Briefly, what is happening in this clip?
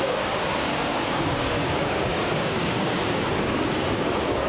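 A loud, steady rushing roar.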